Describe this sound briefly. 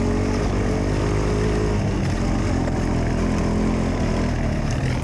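Honda Rancher 420 ATV engine running under throttle while riding a dirt and gravel trail. Its pitch rises and falls with throttle changes.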